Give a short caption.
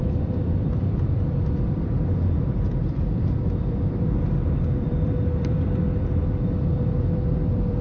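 Steady cabin noise of a jet airliner in flight: a low rumble of engines and airflow with a steady mid-pitched hum over it.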